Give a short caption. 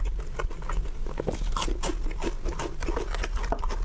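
Close-miked crunching and chewing of crisp layered wafer bars, a continuous crackle with several sharper crunches of fresh bites spread through.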